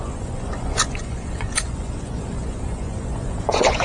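Two faint clicks, then a short splash near the end as the cast ledger rig, a sliding 20-gram lead with worms, lands in the water.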